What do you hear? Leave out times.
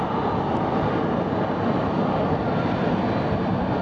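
Boeing 737-800 airliner's twin CFM56-7B turbofan engines on a low flying-display pass: a loud, steady jet rumble.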